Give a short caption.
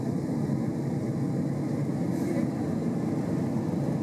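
Steady low cabin roar inside a Boeing 767-300ER in flight: engine and airflow noise heard through the fuselage.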